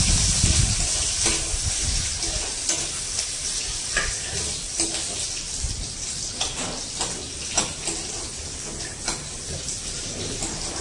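Food sizzling in a hot iron kadai while a metal spatula stirs it, clinking and scraping against the pan about once a second. The sizzle slowly dies down and cuts off abruptly near the end.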